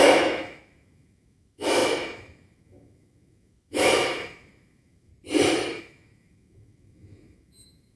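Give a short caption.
A person blowing hard breaths into a rubber balloon to inflate it, about eleven strong puffs at uneven intervals, each starting sharply and fading away, with quiet pauses between.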